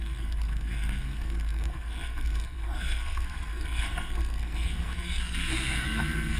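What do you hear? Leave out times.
Off-road 4x4 driving along a dirt trail, heard from a camera mounted on the outside of the vehicle: the engine runs with revs rising and falling under a heavy, steady wind rumble on the microphone.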